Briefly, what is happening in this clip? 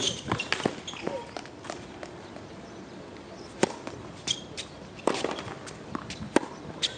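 Tennis rally on an outdoor hard court.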